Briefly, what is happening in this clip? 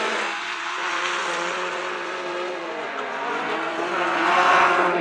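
Old saloon folkrace cars racing on a dirt track, their engines revving up and down with pitch that wavers as they rise and fall, over gravel and tyre noise.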